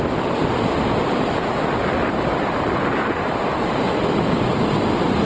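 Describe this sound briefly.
Steady, loud wind rushing over the microphone of a camera mounted on a tandem hang glider in flight.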